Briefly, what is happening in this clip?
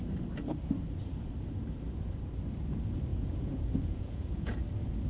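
Steady low rumble of a Mercedes-Benz car driving on a wet road in rain, heard from inside the cabin.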